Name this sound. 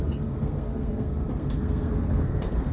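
coach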